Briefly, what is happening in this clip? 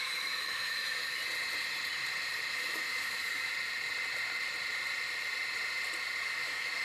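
Simulated tractor diesel engine sound from the RC Schlüter 1250 VL model's Benedini sound module, played through a small onboard speaker with no deep bass, its pitch rising and falling with the throttle while the model pulls a four-furrow plough.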